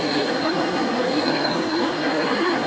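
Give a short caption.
Cummins NTA855G3 turbocharged six-cylinder diesel of a 400 kVA generator set being started.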